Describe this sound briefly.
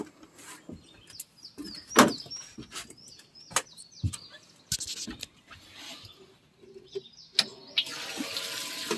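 Knocks and clatter on an aluminum boat as a tool is fetched from a compartment.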